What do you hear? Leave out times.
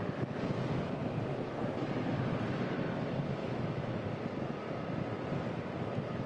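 Steady rushing wind and road noise from a Yamaha NMAX scooter ridden at about 43 km/h, with its single-cylinder engine underneath.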